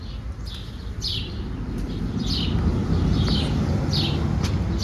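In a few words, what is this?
rooster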